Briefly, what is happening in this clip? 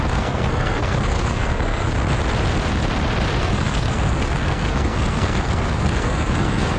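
Loud, steady wind buffeting on the microphone of a moving vehicle, with engine and road noise underneath.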